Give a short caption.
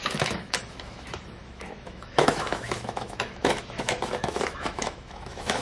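Handling of a cardboard perfume gift box and its cellophane wrap.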